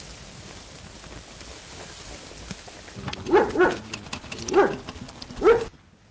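A dog barking four times in the second half, short sharp barks, over a steady hiss. The hiss falls away near the end.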